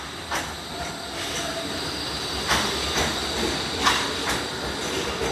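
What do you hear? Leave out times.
E2-class low-floor tram pulling into a stop close by.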